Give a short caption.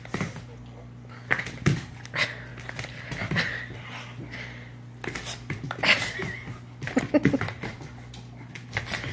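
Australian Shepherd puppy playing with a bottle brush: small dog noises amid scattered clicks and taps on a tile floor.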